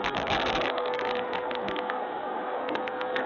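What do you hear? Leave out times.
Running sound inside an E231-series electric train's motor car: a steady rumble of wheels on rail with a traction-motor whine whose pitch slowly rises as the train picks up speed.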